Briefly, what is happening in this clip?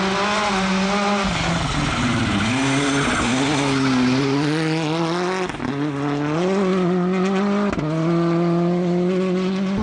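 Hyundai i20 R5 rally cars' turbocharged four-cylinder engines accelerating hard on gravel, the engine note climbing and dipping repeatedly as they change gear, over a gritty hiss of tyres on loose gravel. The engine sound breaks off abruptly several times as one car gives way to the next.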